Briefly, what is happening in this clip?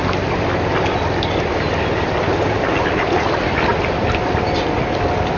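Mallard ducks quacking.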